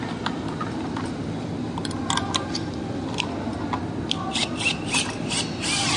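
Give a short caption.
Hand handling of electric-scooter parts during reassembly: scattered clicks, taps and rubbing of metal and cable.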